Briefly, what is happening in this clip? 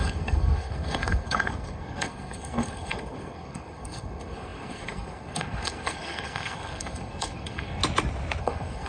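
Scattered light clicks and taps as safety caps are pushed onto the tops of upright steel rebar rods.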